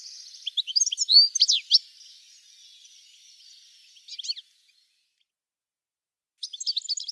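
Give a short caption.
European goldfinch singing.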